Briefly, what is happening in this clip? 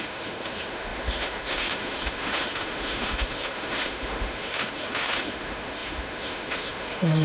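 Split bamboo strips clattering and clacking against each other as they are woven by hand into a mat. The sharp clicks come scattered.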